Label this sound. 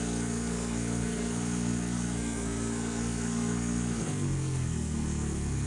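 motorcycle engine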